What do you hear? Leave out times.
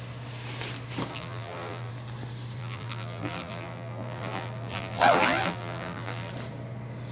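The zipper of a cloth-diaper wet bag being pulled open, with rustling of the fabric and the folded diapers inside.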